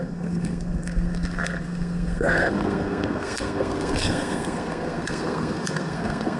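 Sharp clicks and knocks of a spinning rod and reel being handled and cast, over a steady low hum that drops away about two and a half seconds in.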